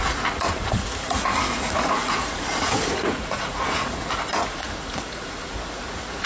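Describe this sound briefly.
A metal spoon stirring a pot of boiling water, clinking and knocking against the aluminium pot several times.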